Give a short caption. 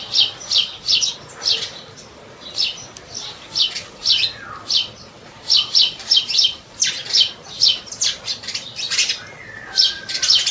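A flock of sparrows chirping: short, bright chirps in quick runs, many birds calling over one another.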